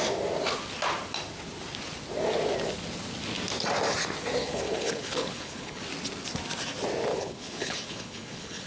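Handling sounds of crocheting with yarn at a table: light clicks and taps, a brief louder rustle about four seconds in, and soft breaths close to a clip-on microphone every two seconds or so.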